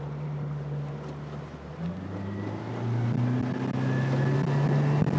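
Yamaha F60 four-stroke outboard throttling up as the boat gets under way: a steady engine note at first, then climbing in pitch and growing louder from about two seconds in.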